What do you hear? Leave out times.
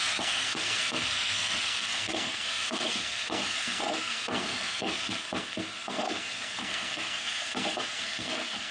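Chopped onions, tomatoes, garlic and curry leaves sizzling in hot oil in a metal kadai, while a metal slotted ladle scrapes and knocks against the pan as they are stirred.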